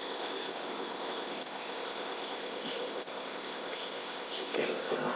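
Steady high-pitched insect drone, with five short, sharp, high chirps sliding downward, spaced about a second apart. A faint steady lower tone joins about four and a half seconds in.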